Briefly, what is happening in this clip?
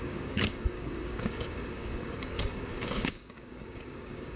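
Handling noise from a phone being moved around in the hand: low rubbing and rumbling with a few sharp clicks and knocks.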